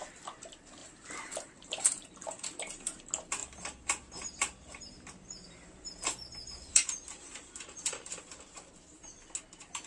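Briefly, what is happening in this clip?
Small metal clicks and taps as a TVS 50 moped's brake cables and their fittings are worked onto the drum-brake hubs by hand.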